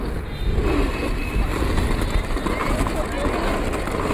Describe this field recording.
Walking through the Park, Construction site noise, traffic sound, Binaural recording, Zoom H6+ Soundman OKM II